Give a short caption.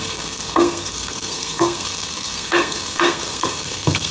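Wooden dal masher (mathu) churning cooked green gram in an aluminium pressure cooker: wet stirring and mashing.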